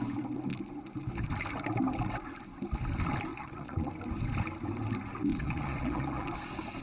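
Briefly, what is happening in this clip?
Underwater sound of the sea picked up through a camera housing: an uneven low water noise, with a few bursts of bubbling hiss from scuba divers' exhaled breath.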